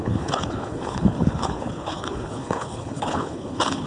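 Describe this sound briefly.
Footsteps of a person walking across a bare dirt construction yard.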